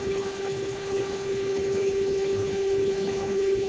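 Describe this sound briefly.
Corrugated cardboard production line with its automatic paper splicer running: a steady machine drone with one strong constant hum and several fainter steady whines, broken by a few short knocks.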